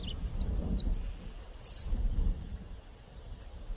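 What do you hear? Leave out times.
Grassland sparrow singing: thin, high, quick descending notes.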